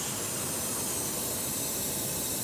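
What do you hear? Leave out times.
Hot air balloon's propane burner firing in one long continuous blast.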